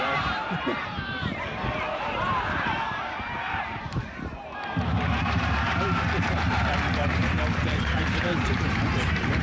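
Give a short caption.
Football spectators talking and calling out, many voices overlapping in a chatter.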